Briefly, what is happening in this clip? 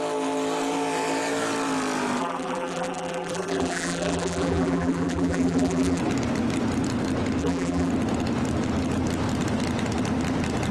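Pro stock mini pulling truck's engine at full throttle hauling the weight sled.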